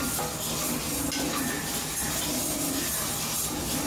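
Dry moong dal being stirred and scraped with a spatula in a stainless steel kadai, the lentils rustling against the metal as they roast toward golden. The spatula knocks sharply on the pan at the start and again about a second in.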